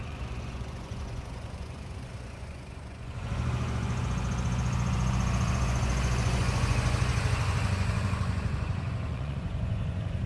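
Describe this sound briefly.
A slow procession of trucks and cars passing at close range, diesel engines running at low revs.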